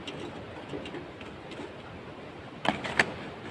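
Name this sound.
food container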